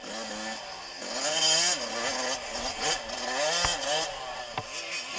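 Suzuki RM85's two-stroke single-cylinder engine, heard close from the bike itself, revving up and falling back again and again as it is ridden hard. It gets louder about a second in.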